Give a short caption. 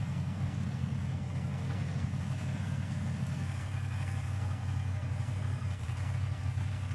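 Engine idling steadily and loudly.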